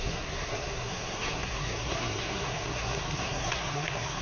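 Steady low machine hum with a few faint ticks; a faint, thin steady whine comes in about halfway through.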